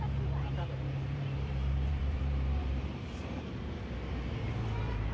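A motor vehicle's engine running close by on the street, a steady low hum with a deeper drone joining from about one and a half seconds in for a second and a half, under scattered voices of people nearby.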